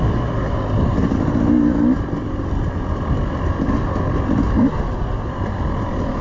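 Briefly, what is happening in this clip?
300cc two-stroke Husqvarna dirt bike engine being ridden along a dirt trail, its revs rising and falling as the throttle is worked, over a steady rough rush of noise.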